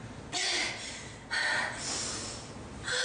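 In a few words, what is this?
human breathing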